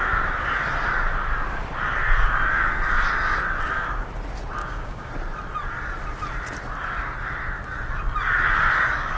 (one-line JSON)
{"date": "2010-01-14 10:57:00", "description": "Crows outside Sutton Pontz pump room", "latitude": "50.65", "longitude": "-2.42", "altitude": "29", "timezone": "Europe/Berlin"}